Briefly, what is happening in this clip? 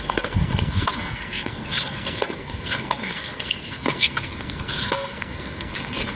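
Tennis ball struck back and forth in a rally at the net.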